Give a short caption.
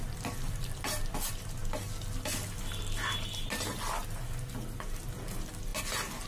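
Wooden spatula stirring chicken pieces in masala in a pan, with irregular scrapes and knocks against the pan, over a steady low hum.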